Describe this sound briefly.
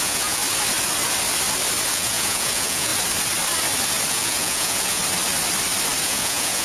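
Stream whitewater rushing and splashing over boulders in a cascade, a loud, steady rush of water.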